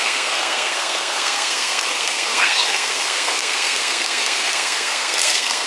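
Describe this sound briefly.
Steady rushing of running water, an even hiss with no rhythm.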